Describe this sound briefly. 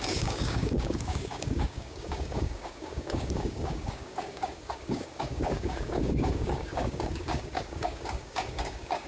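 A team of horses pulling a horse-drawn hearse, their hooves clip-clopping on a tarmac road. The hoofbeats grow steadily louder as the horses draw near.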